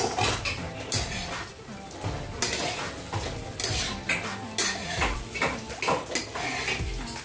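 Metal kitchen utensils clinking and scraping against pots and dishes: a string of irregular, sharp clatters.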